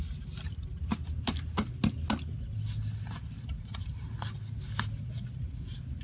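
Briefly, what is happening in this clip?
Hands scraping and scooping wet mud inside a small dug hole.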